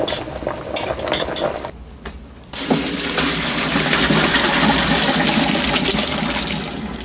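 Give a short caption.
Hot cooking water and boiled potato chunks poured from a stainless steel pot into a plastic strainer in the sink.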